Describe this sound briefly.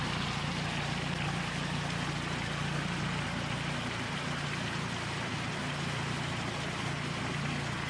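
Water pouring over a low concrete spillway weir into a churning pool, a steady rushing sound.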